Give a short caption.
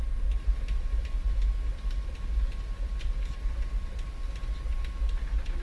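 NxStage PureFlow dialysate machine running while it mixes a batch.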